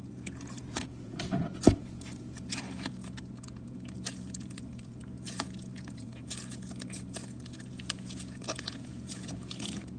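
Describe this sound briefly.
Thick, soft white slime being poked, stretched and folded by fingers in its plastic tub, giving scattered small clicks, crackles and squishes over a steady low hum.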